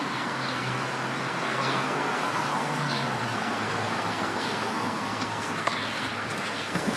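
Outdoor ambience with faint, short bird chirps repeating every second or so over a low steady hum. A few sharp clicks and knocks come near the end.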